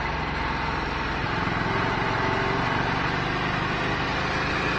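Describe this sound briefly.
Ducati Scrambler Sixty2's air-cooled L-twin engine running at low speed in slow traffic, with road and wind noise.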